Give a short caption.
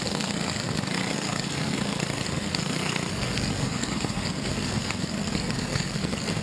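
Onboard sound of a dirt-track race car's engine running hard at racing speed, a loud, steady, unbroken roar.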